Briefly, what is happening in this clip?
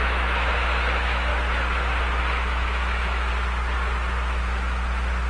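Submarine contact heard over sonar as a steady rushing hiss that slowly fades away as the contact stops cavitating and goes deep. A low steady hum runs underneath.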